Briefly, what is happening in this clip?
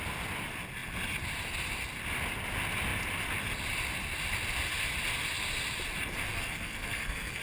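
Wind buffeting the microphone over the rush and spray of water as a kiteboard planes across the lagoon.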